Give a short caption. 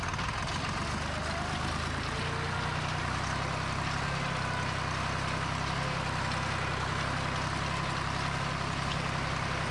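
Deutz 5206 tractor's air-cooled three-cylinder diesel running steadily as heard from the open cab.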